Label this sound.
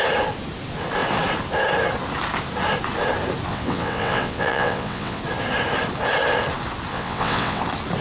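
breathing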